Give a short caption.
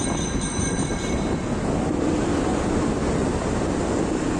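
Steady, loud wind rush on the microphone over the engine and road noise of a moving motorcycle.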